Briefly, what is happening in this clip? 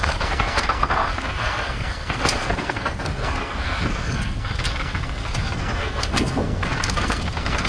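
Wind rumble on the microphone with frequent sharp knocks and rattles from a mountain bike riding fast down a rough, dusty trail.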